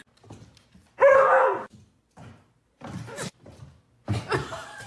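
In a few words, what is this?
dog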